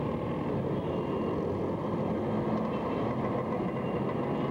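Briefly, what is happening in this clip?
Steady street traffic noise with motor vehicle engines running, heard from a moving rickshaw.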